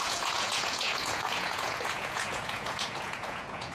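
Applause from a small congregation, the claps thinning out and fading away.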